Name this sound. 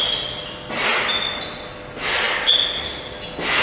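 breathing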